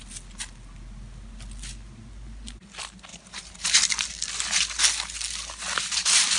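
Footsteps crunching through dry fallen leaves and brush. They start about four seconds in as a quick, irregular run of crackling crunches, after a quiet start.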